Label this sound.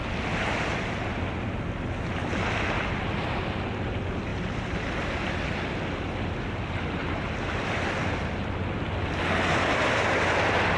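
waves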